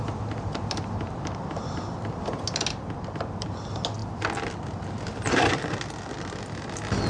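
Scattered small metal clicks and taps as the thermostat housing of a Honda VF1000 is worked loose by hand, over a steady low background hum. A short splashing surge comes about five seconds in as coolant starts to run out of the opened housing.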